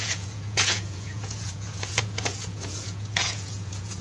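Plastic spatula scraping and pressing soft fish-bait dough around a plastic bowl, a short scrape every second or so, over a steady low hum.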